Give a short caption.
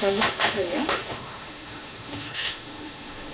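Prawn masala sizzling in a kadhai while a steel spatula stirs and scrapes it.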